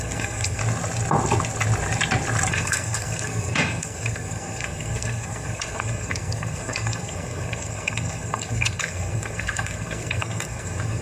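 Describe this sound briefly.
An egg frying in butter in a nonstick frying pan.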